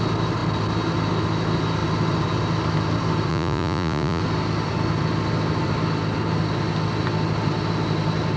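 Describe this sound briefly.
Car engine and road noise heard from inside a moving car: a steady low hum that does not change.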